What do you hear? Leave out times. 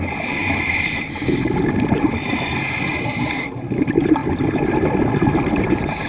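Scuba diver's breathing heard underwater through the camera housing: the hiss of each inhale through the regulator alternating with gurgling bubble bursts on each exhale, in a slow repeating cycle.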